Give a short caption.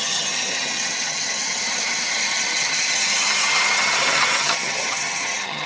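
Small electric motors of radio-controlled model construction machines whining over a steady hiss.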